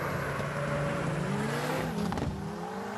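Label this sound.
drag car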